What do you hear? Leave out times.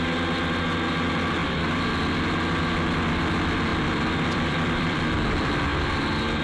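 A drone's electric motors and propellers running loud and close to the onboard microphone, their pitch wavering as the throttle changes.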